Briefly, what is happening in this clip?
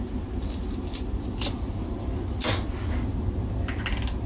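Small magnets and a hot glue gun being handled at a workbench: a few faint clicks and taps.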